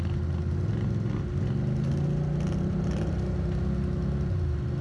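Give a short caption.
ATV engine revving up and down repeatedly under throttle.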